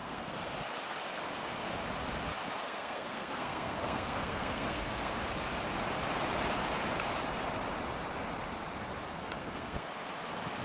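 Storm waves breaking over a rock and concrete-block breakwater and churning through a harbour entrance: a continuous rush of surf that builds a little toward the middle and eases slightly near the end.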